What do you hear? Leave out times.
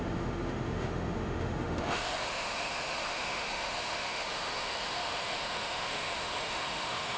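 Power drill spinning a grinding stone in the centre hole of a metal washer clamped in a vise, grinding the hole out to fit over an exhaust pipe.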